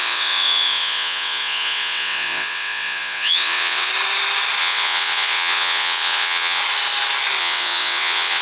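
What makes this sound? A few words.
electric drill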